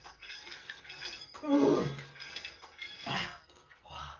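Weight stack of a seated leg curl machine clinking with each rep of a set taken to failure. About two seconds in there is a strained groan from the lifter, falling in pitch, and a hard breath follows a second later.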